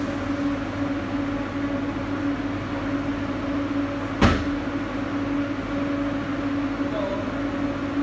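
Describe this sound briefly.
Refrigerated delivery truck's machinery humming steadily inside the insulated cargo box.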